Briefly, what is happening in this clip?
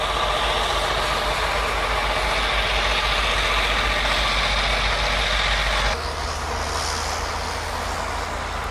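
Union Pacific rotary snowplow train clearing deep snow: the diesel locomotives give a steady low rumble under the loud hiss of snow being thrown by the rotary blades.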